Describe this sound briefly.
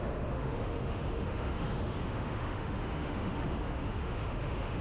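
Steady rush of wind and road noise on the microphone of a custom electric scooter (a Yamaha BWS 100 conversion) riding at road speed. The noise is loud and even throughout, with no engine note.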